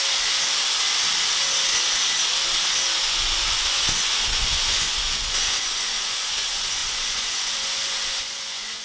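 Makita 9553B 100 mm angle grinder, with a 710 W brushed motor, running steadily while its disc grinds the burrs off the cut end of a steel box tube, throwing sparks. The sound eases off near the end and then cuts out abruptly.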